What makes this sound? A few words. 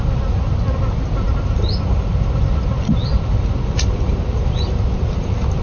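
ambience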